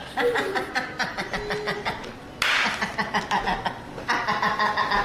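A man and a woman laughing hard, in quick repeated bursts of ha-ha pulses.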